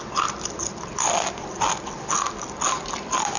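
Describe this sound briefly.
Close-miked biting and chewing of gochu twigak, dried chili peppers fried and sugared, making crisp crunches.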